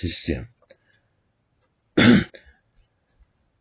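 A person coughing twice: a short cough at the very start and a louder, sharper cough a little past halfway, with a faint click between them.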